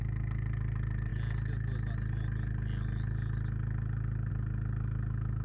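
Abarth 595 Competizione's turbocharged 1.4-litre four-cylinder idling steadily, heard close at its Record Monza quad tailpipes, with the exhaust valve held closed by its refitted spring. The sound starts abruptly.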